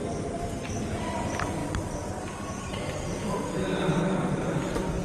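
Ambient sound of a temple hall with visitors: a faint murmur and shuffling, a high chirp repeating about twice a second, and one sharp click about one and a half seconds in.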